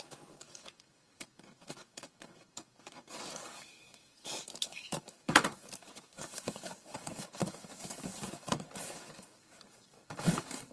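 A box cutter slits the packing tape on a cardboard shipping box, followed by scraping, tapping and rustling as the cardboard box is handled. The loudest knock comes about halfway through.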